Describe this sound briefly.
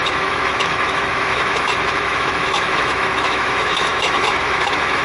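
CAT 14G motor grader's diesel engine running steadily, heard from low beside the front tyre, with many irregular sharp cracks and pops as gravel and small lava rocks crunch under the big tyre rolling over loose material.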